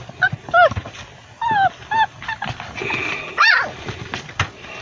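Young puppies whimpering and yipping in a string of short, high, falling whines, with one louder yelp about two-thirds of the way through.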